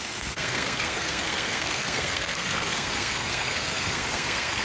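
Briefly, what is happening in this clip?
Heavy hailstorm: hail and rain pelting paved ground and a yard with a steady hiss.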